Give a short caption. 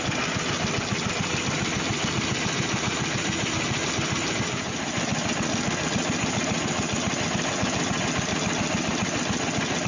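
Old Kubota AHD stationary engine (a Japanese hatsudoki rated 2.5–3 hp) running steadily, with a fast, even beat of firing strokes.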